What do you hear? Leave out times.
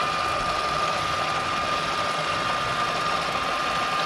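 Radio-controlled model truck's electric motors whining.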